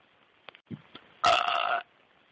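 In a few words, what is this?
burp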